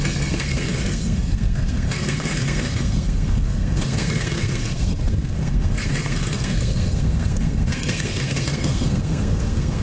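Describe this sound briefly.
Freight train cars rolling past over a rail diamond crossing.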